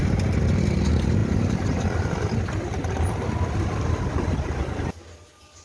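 Car interior noise while driving: a steady low rumble of engine and road. It stops abruptly about five seconds in, leaving quiet room tone.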